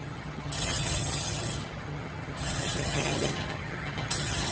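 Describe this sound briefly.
Arc welder laying short welds on an exhaust pipe under the car.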